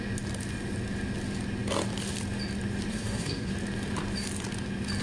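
Checkout barcode scanner beeping four times, short high beeps about a second apart in the second half, over a steady hum, with a few knocks and rustles of goods being handled.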